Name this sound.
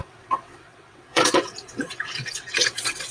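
liquid pouring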